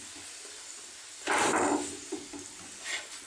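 A sudden knock of a slotted spatula against a non-stick tawa while turning a paratha, about one and a half seconds in, followed by a couple of softer knocks near the end.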